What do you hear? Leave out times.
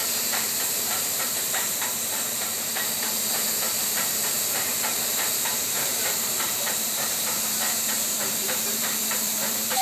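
Standing steam locomotive hissing steadily as steam escapes around its cylinders and valve gear, with fast rapid ticking and a low steady hum underneath.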